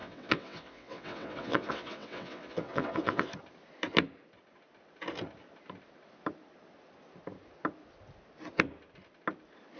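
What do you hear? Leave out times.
A chef's knife slicing sweet potato on a wooden cutting board, heard as irregular sharp knocks as the blade strikes the board.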